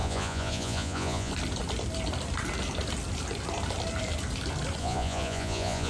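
Water running and trickling steadily, with faint voices in the background.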